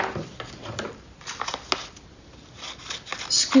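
Sheets of paper handled with light rustles and a few small clicks, then small craft scissors snipping through paper near the end.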